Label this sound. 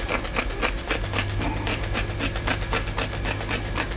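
scissors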